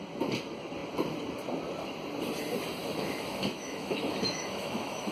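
Blue Indian Railways passenger coaches rolling into a station: a steady rumble of wheels on rail with regular clacks, about one and a half a second, as the wheels cross the rail joints.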